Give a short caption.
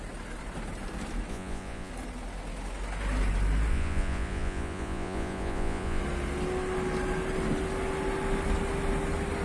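Vehicle driving on a rough gravel road: steady engine and road rumble.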